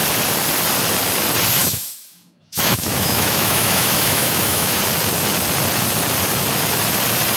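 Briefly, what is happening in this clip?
Fiber laser cutting machine cutting sheet metal: a steady hiss of assist gas jetting from the cutting head nozzle as the beam cuts through the steel.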